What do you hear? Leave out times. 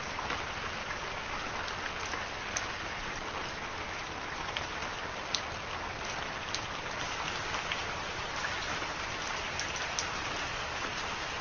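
Heavy rain falling steadily: an even hiss with frequent sharp ticks of individual drops striking a surface.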